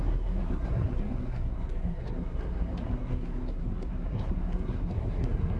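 Steady rumble of a moving vehicle: engine and road noise while driving in traffic.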